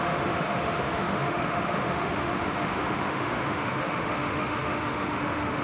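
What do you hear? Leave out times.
Tractor engine running at a steady speed, driving a PTO-powered winch that reels in a wire rope; the sound grows gradually fainter.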